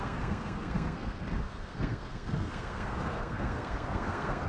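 Wind buffeting the microphone: a loud, uneven low rushing noise with no let-up.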